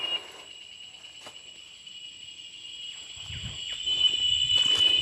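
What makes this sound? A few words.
cicadas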